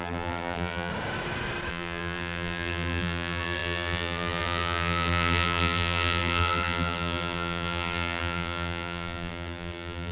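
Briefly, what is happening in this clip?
The four Pratt & Whitney PW4062A turbofans of a Boeing 747-400 freighter spooling up to takeoff power.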